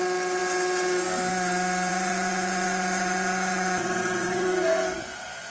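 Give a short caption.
CNC router spindle turning a 1/8-inch end mill at 10,000 rpm, cutting aluminium plate: a steady high motor whine with the cutting noise on top.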